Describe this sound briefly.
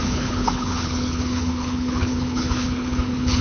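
Mahindra Thar's engine running as the SUV crawls slowly off-road over dry bamboo leaves.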